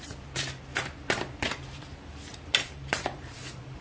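Tarot cards being shuffled by hand: about ten crisp card snaps and flicks, irregularly spaced, as the next card is drawn from the deck.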